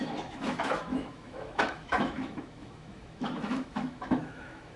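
Plastic food-storage containers and lids clattering in an open kitchen drawer as someone rummages through them, in scattered knocks and clicks about once a second.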